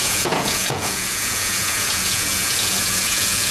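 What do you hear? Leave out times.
Kitchen tap running steadily into a sink.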